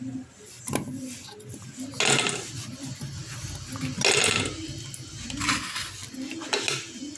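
A metal cooking pot clinking and knocking as boiled roots are handled in it: four or five sharp clinks, the loudest near the middle.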